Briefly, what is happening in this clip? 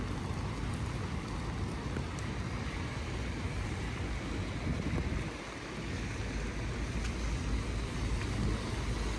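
Steady rain falling and pattering, with a low rumble underneath.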